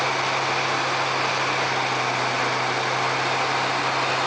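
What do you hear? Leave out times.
Diamond Katana DV-20's Rotax 912 engine and propeller droning steadily, heard inside the cockpit over a constant rush of airflow noise, on final approach to land.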